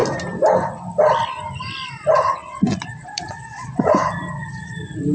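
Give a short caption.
Several short animal calls at uneven intervals.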